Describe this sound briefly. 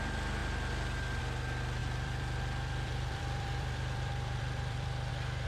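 Small gasoline engine of a Hud-Son Oscar 336 portable bandsaw sawmill running steadily.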